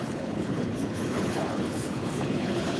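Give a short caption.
Double-stack intermodal freight train's container well cars rolling steadily past at close range, wheels clacking over the rail. Faint, short high-pitched wheel squeals come now and then.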